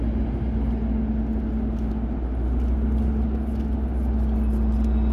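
DR1A diesel multiple unit's diesel engine idling while the train stands at the platform, a steady low drone with a constant hum.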